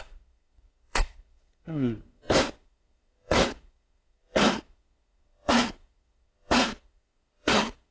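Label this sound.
drum sample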